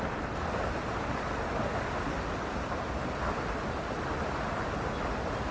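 Steady rushing background noise, with a few faint short sounds over it.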